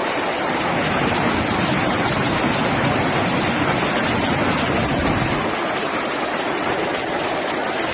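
Steady rushing noise of muddy floodwater flowing fast through a street.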